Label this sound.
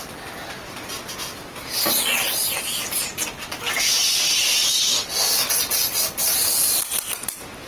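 puppy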